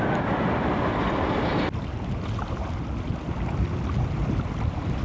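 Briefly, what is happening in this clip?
Wind buffeting the microphone over the engine and road or water noise of a moving vehicle.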